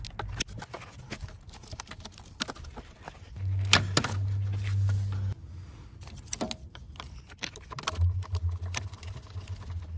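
Scattered clicks, taps and knocks of hands and a screwdriver working on the plastic cover, cables and fastenings in a motorcycle's battery compartment, with the loudest knock about 4 s in. A steady low hum sounds twice, for about two seconds each, about 4 s and 8 s in.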